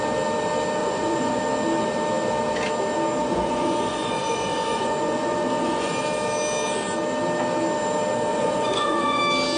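Stationary woodworking machine running steadily with a constant whine as a walnut board is pushed across its table into the cutter.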